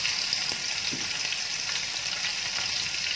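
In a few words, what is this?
frying fish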